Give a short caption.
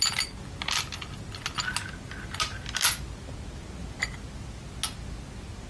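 Small glazed ceramic chopstick rests clinking and knocking against each other as they are sorted through by hand in a wicker basket: a scatter of light clinks.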